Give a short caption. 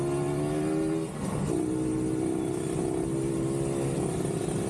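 Kawasaki Ninja 150RR's two-stroke single-cylinder engine accelerating through the gears.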